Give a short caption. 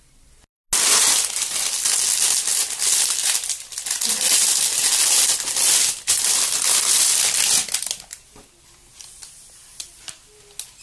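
Clear plastic polybag crinkling loudly as it is pulled open and a folded dress is drawn out.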